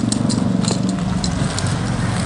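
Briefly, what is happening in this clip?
A box cutter scraping and snapping through the stitched seam of a woven-plastic sack bale, making sharp clicks and rasps over a steady low hum.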